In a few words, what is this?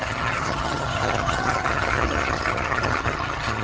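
running water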